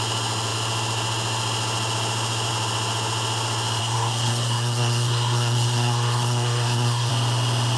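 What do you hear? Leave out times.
Small metalworking lathe running steadily, with abrasive paper rubbing on a model-diesel piston as it spins, polishing it down to a tight fit in its cylinder.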